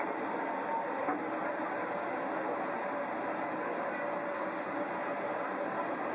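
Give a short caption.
Standing DR class 65.10 steam tank locomotive giving off a steady hiss of steam.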